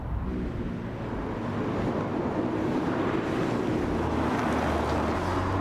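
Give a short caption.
Audi S3 Cabriolet's turbocharged four-cylinder engine running as the car drives by, over a steady rush of road noise. The engine's pitch shifts in steps a few times.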